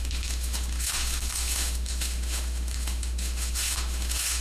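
Trading-card skinny-pack wrapper being torn open and crinkled by hand: irregular crackles, the loudest about a second in.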